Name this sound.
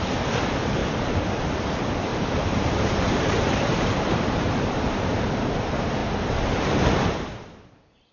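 ocean waves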